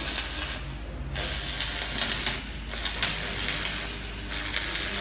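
Electric arc welding on the steel plates of a tugboat hull: the arc crackles and spits irregularly, over a steady low hum.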